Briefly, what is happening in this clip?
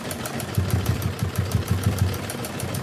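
Domestic sewing machine running steadily at speed, stitching a seam through layered cotton fabric. It makes a fast, even clatter of needle strokes over a low hum.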